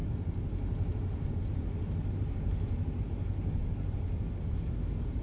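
Steady low engine and road rumble inside the cab of a Volvo FH heavy truck driving on a wet street.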